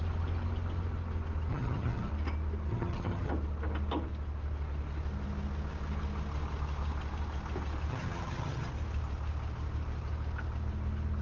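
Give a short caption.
Tractor engine running while driving, a steady low drone with a few sharp knocks and rattles.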